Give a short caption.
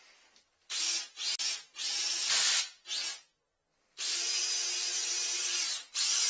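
Cordless drill spinning an 8 mm drain-cleaning shaft off a cable drum to clear a blocked toilet drain. A few short bursts come first.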